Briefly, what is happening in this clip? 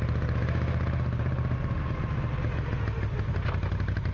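Moto Guzzi V9's air-cooled transverse V-twin running through Zard short exhausts while riding.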